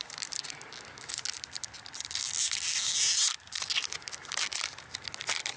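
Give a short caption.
A foil Pokémon booster pack being crinkled and torn open by hand.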